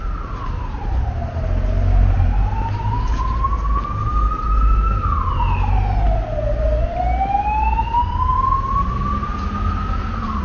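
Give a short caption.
Emergency vehicle siren wailing.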